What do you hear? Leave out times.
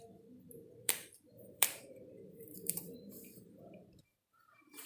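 Fresh yardlong beans (achinga) snapped into pieces by hand.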